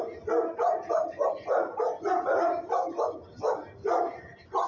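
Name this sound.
dog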